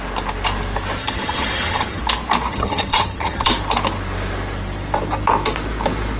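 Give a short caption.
Hand screwdriver backing out the mounting screws of an electrical outlet: a long run of small, irregular clicks and ticks of metal on metal.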